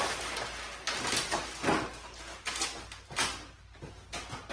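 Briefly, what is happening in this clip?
Clear plastic wrapping rustling and crinkling as it is pulled off a new go-kart, with irregular knocks and bumps from the kart and its cardboard box being shifted.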